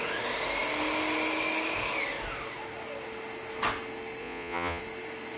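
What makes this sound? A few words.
miter saw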